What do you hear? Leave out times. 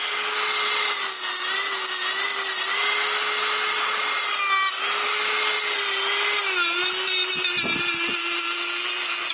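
Handheld rotary tool with a small abrasive sanding bit grinding over carved wood: a steady high motor whine that dips and wavers slightly as the bit bears on the wood, over a rough sanding hiss.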